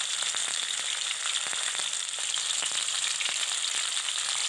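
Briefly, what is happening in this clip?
Turmeric-coated rohu fish steaks deep-frying in hot oil in a wok: loud, steady sizzling with scattered crackling spits.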